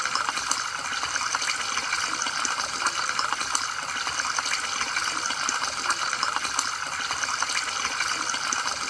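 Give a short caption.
Aquarium filter and aeration running: a steady rush of water with constant fine bubbling.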